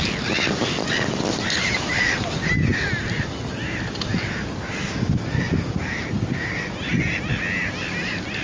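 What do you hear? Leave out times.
Birds calling over and over in the background, many short honk-like calls.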